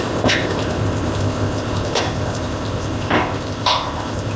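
Garlic and dried fish frying in oil and butter in a nonstick wok, a steady sizzle, while a wooden spatula stirs and knocks against the pan about four times.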